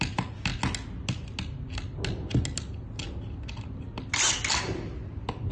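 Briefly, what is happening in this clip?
Cordless drill-driver with a long screwdriver bit driving screws through a furniture leg's metal mounting plate, in five short bursts of the motor with a whine that bends in pitch. Small clicks and knocks of handling come between the bursts.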